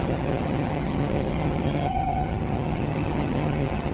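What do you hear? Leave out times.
WAP-7 electric locomotive running its blowers and auxiliary machinery.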